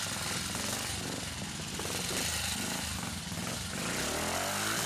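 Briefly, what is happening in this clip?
Triumph Tiger Cub trials motorcycle's single-cylinder four-stroke engine revving up and dropping back as it is ridden through a streambed section.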